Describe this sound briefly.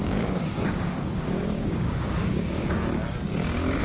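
Motocross bike's engine heard from on board under hard race riding, its revs rising and falling continuously through throttle changes and shifts.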